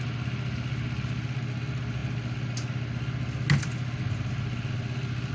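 A steady low mechanical hum, with a single sharp click about three and a half seconds in.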